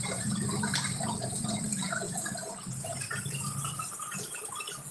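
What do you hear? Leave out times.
Heavy rain falling on a street, with scattered drips and splashes.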